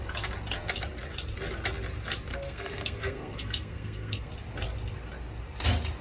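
Unamplified electric guitar being picked: quiet, thin string notes with a click at each pick stroke, a run of strokes several a second, one stroke louder near the end.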